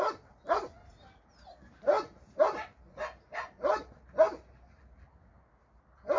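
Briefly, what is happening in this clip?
A dog barking in short, sharp clusters of two to five barks.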